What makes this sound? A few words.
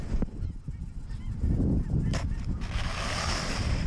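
snow brush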